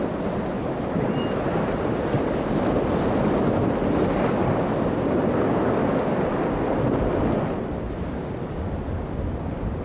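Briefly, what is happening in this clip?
Rough water and wind on the microphone, with boat engines running underneath.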